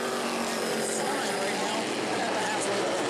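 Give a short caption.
Several E-Mod race cars' engines running hard at racing speed, a thick, continuous blend of engine notes that keep rising and falling in pitch as the cars pass and power through the corners.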